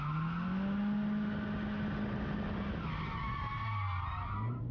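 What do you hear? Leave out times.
Turbocharged SR20DET engine of a Nissan 240SX running hard, heard from inside the cabin, its revs rising and falling quickly with the throttle while the tires squeal.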